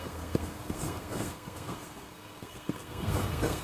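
A pen drawing on paper, very faint: a few light ticks and short scratches, with a brief run of scratching near the end.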